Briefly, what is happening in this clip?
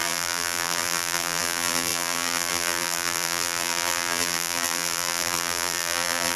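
Heavy rain falling steadily, an even, unbroken rush with no let-up.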